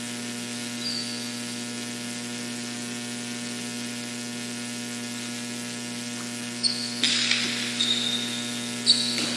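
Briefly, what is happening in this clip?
Steady electrical mains hum on the recording, with a low buzz and many overtones.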